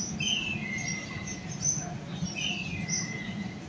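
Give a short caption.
Small birds chirping and calling repeatedly in short high chirps and held whistled notes.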